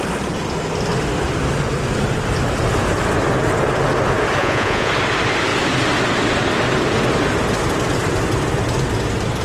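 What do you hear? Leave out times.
Rushing, churning water of a river rapids ride channel swirling around the raft, with wind buffeting the microphone.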